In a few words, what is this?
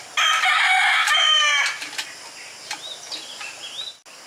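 rooster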